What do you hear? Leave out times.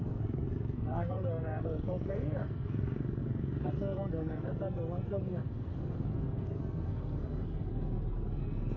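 Riding a motor scooter in dense city motorbike traffic: a steady low rumble of engine and road noise, with other motorbikes and cars passing.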